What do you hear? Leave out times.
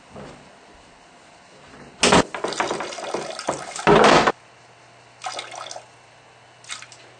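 Bathroom sounds: the toilet seat lid and the bathroom door knocking and clattering.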